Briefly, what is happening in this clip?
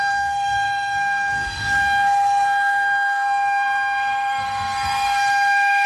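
Federal Signal 2001-SRN electromechanical rotating siren sounding a steady alert tone at one constant pitch. Its loudness rises and falls a little as the horn turns.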